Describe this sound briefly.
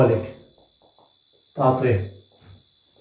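A man speaking in short phrases with long pauses between them.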